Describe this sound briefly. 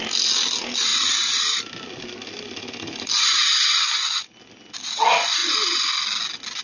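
The plastic gear train and drive mechanism of an opened CD/DVD player running with a steady mechanical whir.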